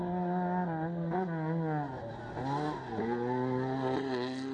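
Rally car engine held at high revs, dropping in pitch about two seconds in as the driver lifts for the corner, then pulling steadily again. A hiss of loose dirt and gravel accompanies it as the car slides sideways past.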